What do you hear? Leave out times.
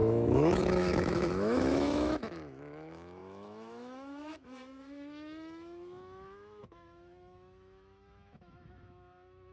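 Kawasaki Ninja H2's inline-four engine on a drag run: revving hard off the line and rising in pitch through the gears as it pulls away and fades.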